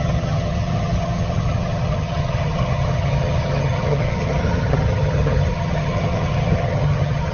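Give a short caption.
Heavy diesel engine of earthmoving machinery running steadily at a low, even pitch.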